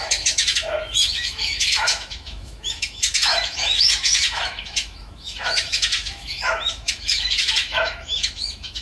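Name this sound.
songbird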